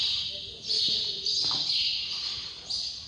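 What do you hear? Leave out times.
A flock of small birds chirping without pause, many high calls repeating quickly and overlapping.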